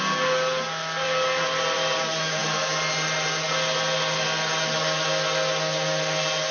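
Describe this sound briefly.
DeWalt cordless random orbital sander running continuously as it sands the stain off the raised lettering of a carved wooden sign.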